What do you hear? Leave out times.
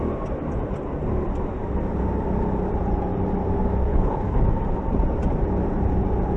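Kart engine pulling away.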